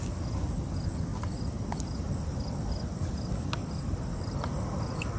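Outdoor ambience: a steady low rumble with faint high chirps repeating every half second or so, and a few sharp clicks scattered through.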